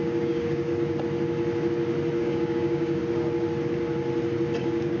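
Cabin noise of a Boeing 787-8 airliner taxiing after landing: a steady hum with two held tones over a low rumble.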